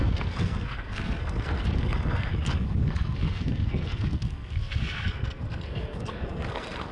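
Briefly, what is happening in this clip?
Water rushing and splashing along the bow of a Fenn Bluefin-S surfski under way on choppy water, mixed with wind noise on the microphone that swells and eases.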